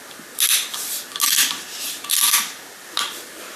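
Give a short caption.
Sharp metal clicks and scrapes as a screwdriver drives small steel screws into a scope mount base, in short clusters separated by quiet pauses.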